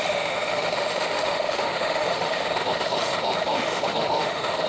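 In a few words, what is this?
tractor engine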